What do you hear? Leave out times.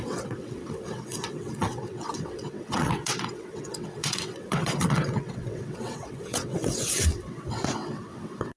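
Plastic side trim cover of a car seat being unscrewed with a Phillips screwdriver and worked loose by hand. It is heard as scattered clicks and knocks with a few louder scrapes of plastic over a steady low background.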